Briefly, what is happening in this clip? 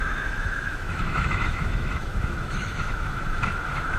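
Bicycle riding on 700x35 Nimbus Armadillo tyres: a steady mid-pitched hum of the tyres rolling on the road over low wind rumble on the microphone, with a few faint ticks.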